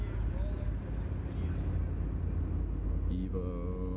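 Steady low rumble of a car creeping in a slow line, heard from inside the cabin, with a voice starting near the end.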